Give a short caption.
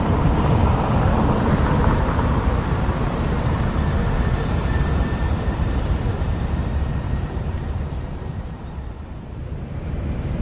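Road traffic through a city intersection: a van driving off close by.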